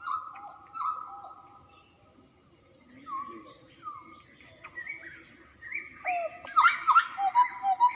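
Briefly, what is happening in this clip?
Hooded butcherbird singing a varied run of clear whistled notes and short rising and falling slurs.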